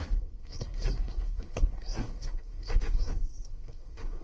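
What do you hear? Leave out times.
Cordless drill running with a bolt-extractor bit in a stripped steering-wheel hub bolt, the bit squealing against the metal in several short rising-and-falling chirps over a low motor hum, with sharp clicks. The bolt is too tight and the bit is not gripping it.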